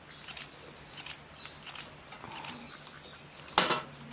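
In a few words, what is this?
bird wings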